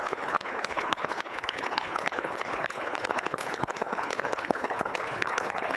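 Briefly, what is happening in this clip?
A roomful of people applauding steadily.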